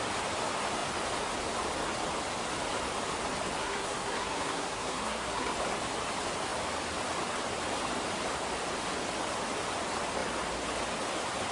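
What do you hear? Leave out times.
Steady, even rushing noise with no distinct events, strongest in the low and middle range, with a soft rumble underneath.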